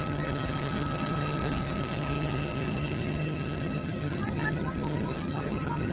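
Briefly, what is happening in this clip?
Steady jet-aircraft noise on an airport apron.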